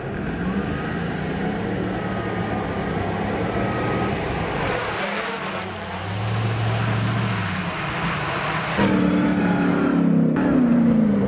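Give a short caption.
Ram 1500 TRX's supercharged 6.2-litre V8 revving hard under off-road driving, its note climbing and dropping several times.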